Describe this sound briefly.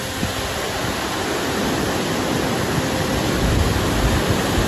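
Mountain river rushing through rocky rapids, a steady dense sound of fast white water.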